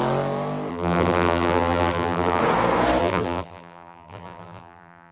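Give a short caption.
Audi RS6's twin-turbo V8 on a loud exhaust, accelerating hard past.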